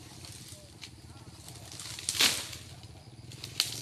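Oil palm harvesting: a loud rustling crash about halfway through, like a cut frond or bunch coming down through the leaves, with a sharp snap near the end, over a steady low engine hum.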